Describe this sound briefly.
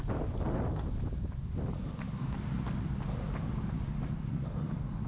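City road traffic running steadily beside the sidewalk.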